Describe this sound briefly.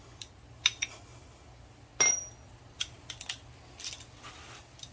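Scattered metallic clinks and clanks of a socket wrench and extension being fitted onto and worked against the steel mounting bolts of a riding mower's transaxle.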